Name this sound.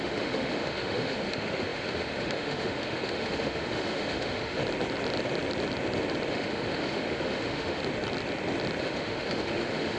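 wind noise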